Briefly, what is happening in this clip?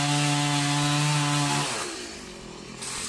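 Two-stroke chainsaw cutting into the crown of a coconut palm.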